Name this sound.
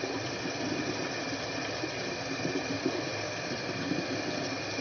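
water tap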